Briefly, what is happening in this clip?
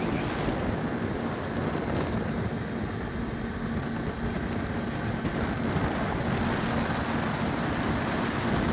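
Small open motorboat under way: the engine's steady hum beneath wind buffeting the microphone and the rush of water along the hull.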